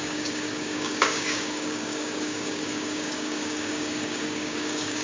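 Pasta being spooned out of a pan onto a ceramic plate over a steady sizzling hiss from the pan on low heat, with one sharp clink of the spoon against the dish about a second in.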